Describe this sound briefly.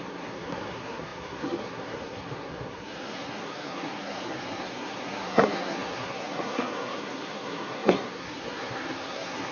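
Wind buffeting the microphone over the wash of surf and breaking waves, with the faint low drone of a boat engine at times.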